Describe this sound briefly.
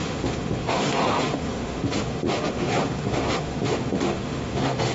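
Felt-tip marker writing on a cardboard box: a run of short, faint strokes.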